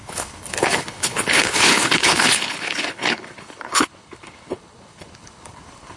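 A quick run of crunching clicks and rustles from handling at the track over railway ballast stones, densest in the first three seconds and stopping about three and a half seconds in.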